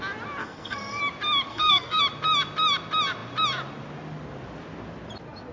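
A gull calling: a few opening notes, then a run of about eight short, loud, falling yelps at about four a second, stopping about three and a half seconds in.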